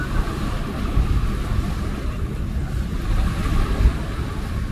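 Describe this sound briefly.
Small waves breaking and washing up on a sandy shore, with wind buffeting the microphone in a low rumble.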